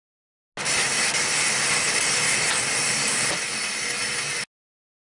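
Aerosol spray can hissing in one steady spray, starting abruptly about half a second in and cutting off abruptly about four seconds later.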